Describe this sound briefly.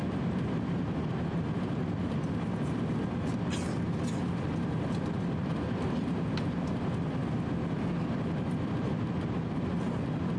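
Cabin noise of an Airbus A350-900 at cruise altitude: a steady low rush of airflow and engine drone.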